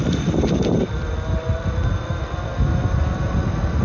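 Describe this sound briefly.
Wind buffeting the microphone and tyre rumble from an e-bike ridden at speed.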